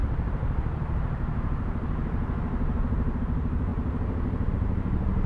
Alfold Bypass, Cranleigh, UK - chinook
slightly noisy and too many cars but a distant Chinook helicopter circling the aerodrome always sounds menacing.
tascam dr40x with matched pair of rode nt5's